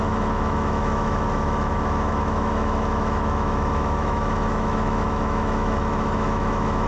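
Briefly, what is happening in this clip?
Paramotor trike's engine and propeller running loud and steady at a constant throttle in flight, an unchanging drone.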